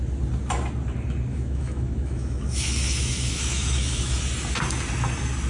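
Air hissing into a vacuum jar as its valve is opened to break the vacuum, starting suddenly about two and a half seconds in and then steady. A low hum runs underneath, with a couple of light clicks.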